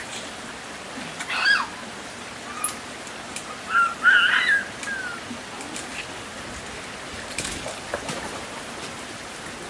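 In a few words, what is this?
raccoon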